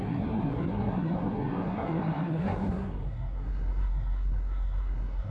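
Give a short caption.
Wind on the microphone on the open deck of the Kitakami car ferry, over a steady low hum from the ship's engines.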